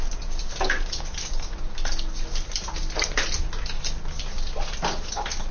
Zagorz, ruin of Carmelitan monastery
rain drops inside a small cave, dripping on different materials like wood, sand, stones, paper, plastic bags